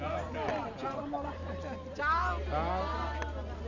Terlizzi BA, Italia - open-air city market
open-air city market
Terlizzi BA, Italy, 17 February 2015, 10:30